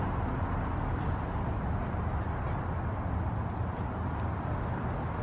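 Steady road-traffic noise: a continuous low rumble with a lighter hiss above it.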